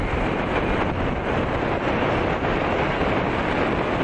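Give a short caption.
Steady wind and road noise from a vehicle driving at speed, with wind rushing over the microphone.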